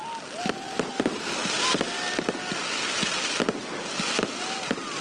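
Fireworks going off: sharp bangs and pops at irregular intervals, about two a second, over a steady crackling hiss.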